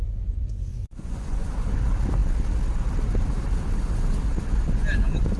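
Car driving on a rough gravel road, heard from inside the cabin: a steady low engine hum, then after a brief cut-out about half a second in, a louder, continuous rumble of tyres and wind.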